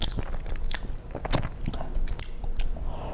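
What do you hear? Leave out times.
Close-miked eating sounds: a person biting and chewing a soft layered crepe cake.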